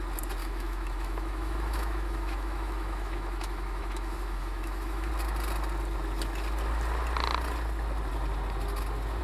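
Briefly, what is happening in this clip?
UAZ 4x4 engine running as the vehicle crawls along a rough forest track, with a deep low rumble and a steady drone. A few short clicks and scrapes of branches against the body stand out now and then.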